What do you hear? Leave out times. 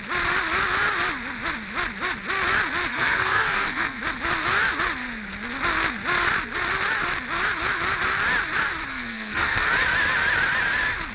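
Team Associated RC8B 1/8-scale nitro buggy's two-stroke glow engine, heard from right beside its cylinder head, revving up and dropping back over and over as the buggy accelerates and brakes around a dirt track. Frequent knocks and rattles come through over the engine.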